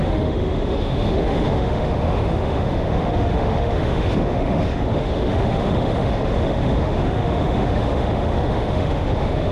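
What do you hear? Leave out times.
Loud, steady wind rushing over the microphone of a triathlon bike descending fast, with a faint steady high-pitched whine and a few short clicks spread through.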